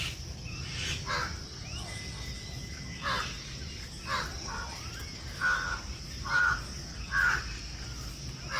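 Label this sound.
crow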